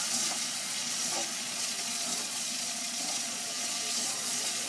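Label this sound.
steam locomotive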